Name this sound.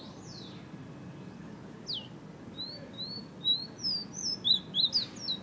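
songbird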